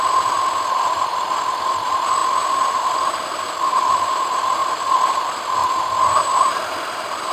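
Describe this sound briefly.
Steady road and running noise of a car being driven, heard from inside through a windscreen-mounted camera, with light irregular rattling and a faint steady high whine.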